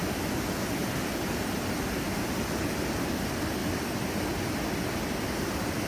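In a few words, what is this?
weir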